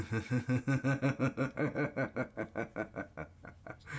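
A man laughing: a long run of quick, even chuckles, about six a second, trailing off near the end.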